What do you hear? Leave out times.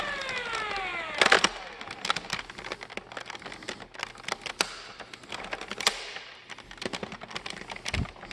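Flywheel motors of a BlasterCore afterburner on a Nerf blaster whine at speed.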